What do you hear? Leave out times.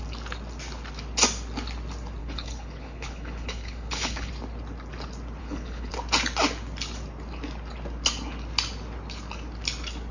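Close-miked mouth sounds of a person eating chicken and rice: chewing, biting and wet smacks.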